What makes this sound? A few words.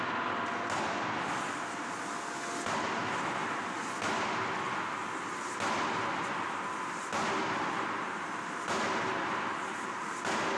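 forging hammer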